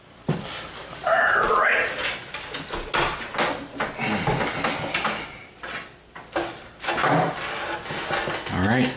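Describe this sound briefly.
Scattered light clicks and taps of a screwdriver and screws against the steel panel of a PC case.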